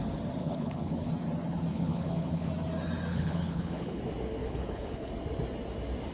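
A train running on the rails: a steady low hum with a high hiss that fall away about three and a half seconds in, leaving a rougher low rumble.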